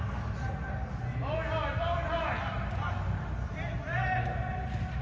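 Soccer players shouting and calling to one another in a large indoor hall, the loudest calls coming about one and a half seconds in and again near the end, over a steady low hum.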